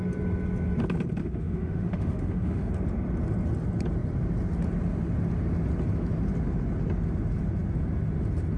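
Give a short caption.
Airliner cabin noise heard from a window seat: the loud, steady rush of jet engines and airflow.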